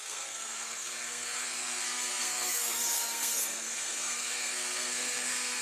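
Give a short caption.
Old gasket goo being scraped and rubbed off the aluminium intake-port mating surface of a 1987 Suzuki GS450 cylinder head: a continuous gritty rubbing with a steady hum beneath it.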